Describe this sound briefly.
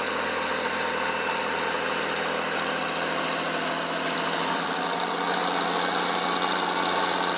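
Massey Ferguson 1200 articulated tractor's Perkins six-cylinder diesel running steadily under load while pulling a four-furrow plough. Its pitch and loudness shift abruptly a couple of times.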